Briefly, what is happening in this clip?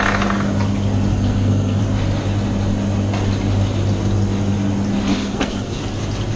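A gloved hand wiping down a wet dirtbike.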